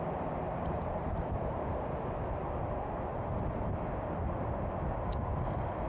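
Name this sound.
bird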